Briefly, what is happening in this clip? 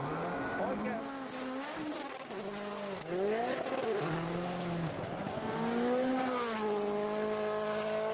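Hyundai i20 N Rally1 Hybrid rally car's turbocharged four-cylinder engine revving hard at full race pace.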